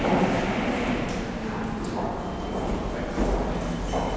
berlin, donaustraße: rathaus neukölln, bürgeramt, gang - the city, the country & me: neukölln townhall, citizen centre, hallway
the city, the country & me: february 18, 2013